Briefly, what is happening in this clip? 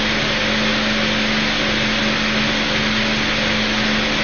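Steady hum with a constant tone over an even hiss, broken by a few soft low bumps.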